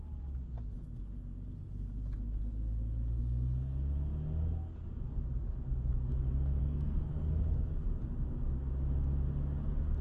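Car engine and road noise heard from inside the car's cabin, the car accelerating: the engine note climbs, drops back about halfway through, then climbs again, over a steady low rumble.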